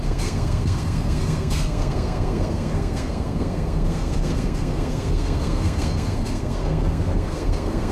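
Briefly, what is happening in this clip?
Narrow-gauge steam train rolling on the rails.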